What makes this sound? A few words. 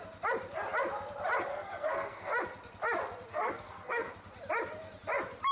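dog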